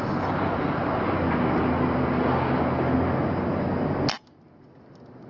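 A single sharp crack of a pre-charged pneumatic air rifle shot close to the microphone, about four seconds in, over a steady low mechanical hum. Right after the shot the background drops away almost to silence and slowly returns.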